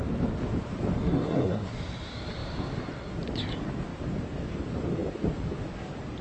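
Low, uneven wind noise buffeting an outdoor microphone, with a faint high chirp about three seconds in.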